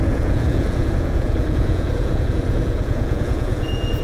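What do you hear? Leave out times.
Motorcycle engine running steadily, with a heavy low rumble.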